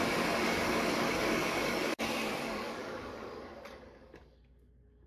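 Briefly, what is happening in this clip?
Countertop blender running on medium, blending pineapple chunks, juice and teriyaki sauce into a thin marinade.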